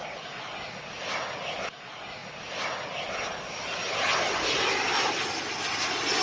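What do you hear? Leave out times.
British Aerospace Hawk jet trainer flying past on landing approach.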